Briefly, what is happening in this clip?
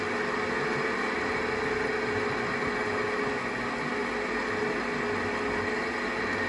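Metal lathe running at a steady speed with a constant hum, while abrasive paper is held against a carbon fiber tube spinning in its three-jaw chuck.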